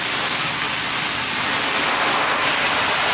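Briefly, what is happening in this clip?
A body dragged across a dirty concrete floor.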